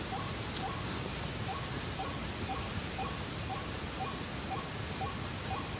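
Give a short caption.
Steady, high-pitched insect chorus.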